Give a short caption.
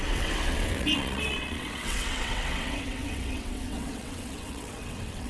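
City street traffic, with vehicle engines passing and a steady hiss from tyres on wet road.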